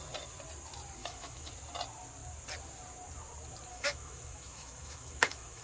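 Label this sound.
strainer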